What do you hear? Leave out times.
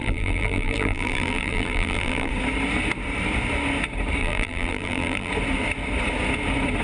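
Rock-crawling buggy's engine running with a steady low rumble.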